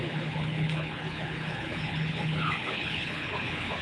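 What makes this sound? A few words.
birds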